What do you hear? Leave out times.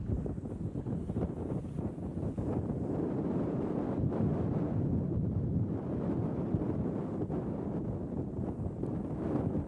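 Strong wind buffeting the microphone on an open boat deck.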